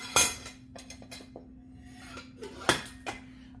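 Metal clinks and clanks from an aluminium transom wheel bracket and its pin as the wheel is handled, with two sharper clanks about half a second in and near three seconds in.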